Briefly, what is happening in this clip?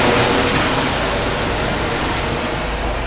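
Eurocopter EC135 twin-turbine rescue helicopter flying away. Its rotor and engine noise is loud and steady.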